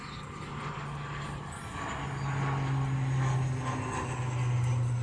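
An engine running steadily with a low, even hum that grows louder about one and a half seconds in.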